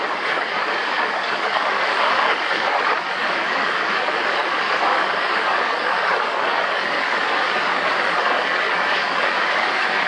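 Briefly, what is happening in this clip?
ATV riding along: engine and wind rushing over the microphone blend into one steady, unbroken noise.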